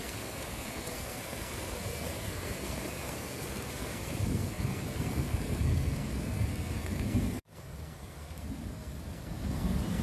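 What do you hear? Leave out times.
Muddy floodwater rushing down a rocky wadi bed: a steady rush of water.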